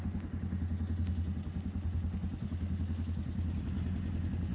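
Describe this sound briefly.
ATV engine running steadily, with some clattering.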